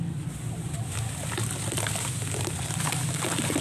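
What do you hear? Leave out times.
Packed dry sand and mud crumbling by hand and pouring into foamy water in a plastic basin.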